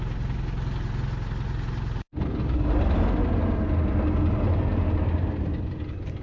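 Diesel engine of a Thaco Forland FC950 4WD truck running steadily. After a break about two seconds in it is louder, with a steady whine over it, as the truck's front winch cable is drawn taut to pull it up a steep clay slope.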